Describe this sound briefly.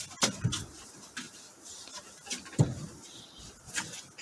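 Two Border Collie puppies play-fighting on a wooden deck: irregular scuffling, with claws clicking and scraping on the boards.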